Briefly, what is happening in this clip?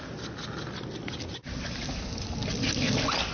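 Kick scooter rolling over wet asphalt, with several sharp clacks of the deck and wheels striking the pavement.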